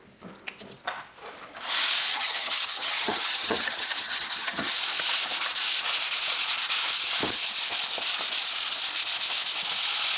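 Hand sanding of dry drywall joint compound with 120-grit paper on a foam sanding block, feathering the edges of a patch. Steady scraping strokes start about one and a half seconds in and keep going.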